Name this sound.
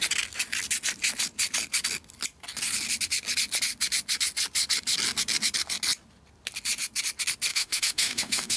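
sharpening stone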